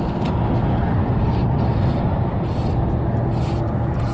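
Steady low rumble of wind on the microphone over open water, with several short splashy hisses as a gurgler topwater fly is stripped in and spits water at the surface.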